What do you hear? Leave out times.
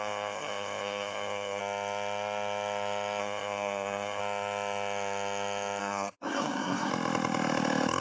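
Gasoline chainsaw running under load as it rips lengthwise along a coconut log in freehand milling.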